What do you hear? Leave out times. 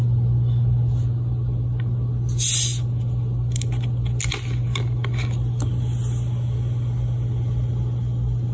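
Steady low hum throughout.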